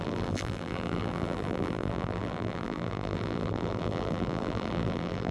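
Breaking surf and wind buffeting the microphone in a steady rushing noise, with one sharp click about half a second in.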